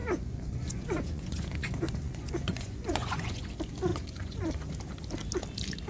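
Nursing puppies whining in short squeaks that slide down in pitch, about two a second, with faint clicks from the mother dog eating from a metal bowl.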